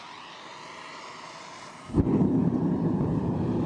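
A handheld gas torch hissing steadily as it is held to a gas forge's burner. About two seconds in the forge burner lights with a sudden thump and runs on with a loud, steady low rush.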